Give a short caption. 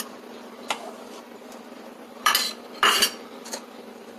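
A metal spoon scraping and clinking against a stainless-steel bowl while scooping out sour cream, in several runs of quick clinks and taps with short pauses between.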